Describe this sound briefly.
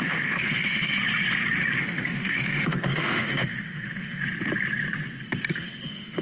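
A motor running steadily, swelling and fading in level.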